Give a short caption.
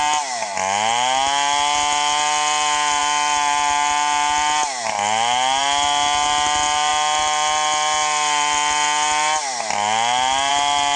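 Stihl 070 two-stroke chainsaw at full throttle, rip-cutting lengthwise through a teak log.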